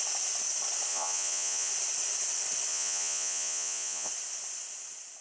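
Wilesco D14 model stationary steam engine under steam, a steady high hiss of escaping steam with a few faint ticks. The sound fades out near the end.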